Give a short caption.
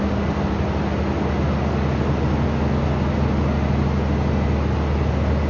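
Ship's engine room with its diesel engines running.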